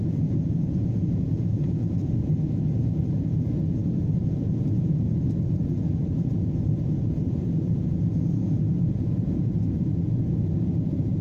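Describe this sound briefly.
Boeing 777-200 heard from inside the cabin as it climbs after takeoff: a loud, steady, low rumble of engines and airflow.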